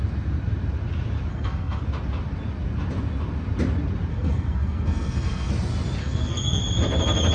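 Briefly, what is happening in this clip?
Long freight train of covered hopper wagons rolling past, its wheels clicking over the rail joints under a steady rumble.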